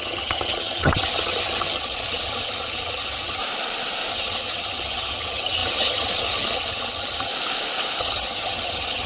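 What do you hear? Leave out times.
Whitewater rushing steadily in a river wave.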